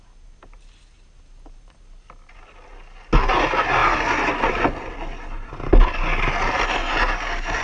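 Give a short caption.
Paddling a kayak: soft swishes of paddle strokes and water running along the hull, with a few light knocks.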